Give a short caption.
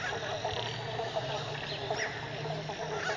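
A steady chorus of frogs.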